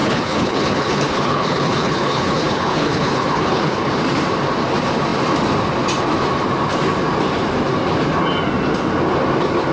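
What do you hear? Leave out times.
Shin-Keisei 8000 series electric train running, heard from the driver's cab: steady rolling noise of wheels on rail with clickety-clack over rail joints and a steady whine.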